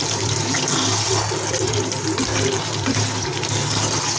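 Thick soya chaap gravy bubbling and sizzling in a nonstick pan as a spoon stirs it, with a couple of light clicks of the spoon against the pan over a steady low hum.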